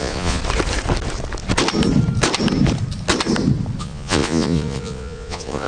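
Several sharp shots from an MR-155 semi-automatic shotgun, coming quickly one after another between about one and a half and four and a half seconds in, over the rustle of dry grass.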